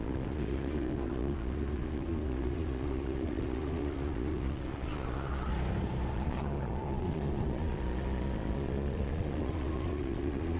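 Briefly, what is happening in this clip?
Go-kart engine heard on board at racing speed, climbing in pitch along the straights and dropping back through the corners several times, over a constant low rumble.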